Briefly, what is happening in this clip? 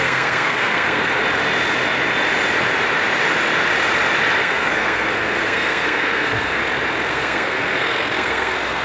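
Boeing 737-800's CFM56 turbofans running up to takeoff thrust as it rolls down the runway.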